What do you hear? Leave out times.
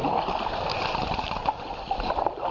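Kayak paddle strokes in calm river water from an inflatable tandem kayak: a steady run of splashing and dripping as the blades dip and pull.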